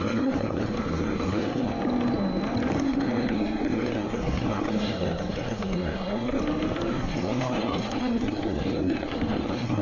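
Electric motor and gear whine of a 1/10-scale RC rock crawler, rising and falling in pitch as the throttle is worked while it climbs over dirt clods. Scattered small clicks and crunches of tyres on loose soil and clods.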